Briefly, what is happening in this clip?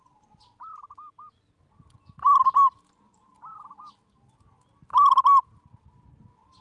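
Zebra dove (perkutut) cooing.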